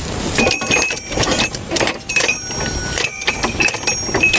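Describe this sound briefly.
Steel parts of a sediment-core extractor clinking and clanking as its levers and coupling pieces are fitted: repeated sharp metal knocks with brief ringing, in two busy spells.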